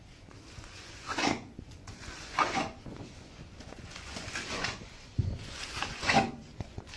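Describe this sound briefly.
Wooden float spreading and pressing wet fibred earth–lime–cement plaster onto a brick stove wall.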